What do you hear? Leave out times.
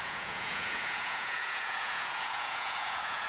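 Locomotive-hauled container freight train passing close by. A faint steady whine comes first as it approaches.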